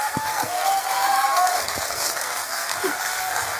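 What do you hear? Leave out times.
A large audience applauding steadily, with a few voices calling out from the crowd.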